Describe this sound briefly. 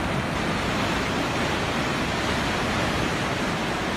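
Steady rushing noise of a muddy, flood-swollen river.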